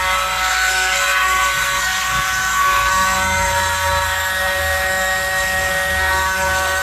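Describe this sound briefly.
Tiny handheld corded electric blower, a 'world's smallest leaf blower', running steadily. It gives a high motor whine with a rush of air as it blows wet acrylic paint across the canvas.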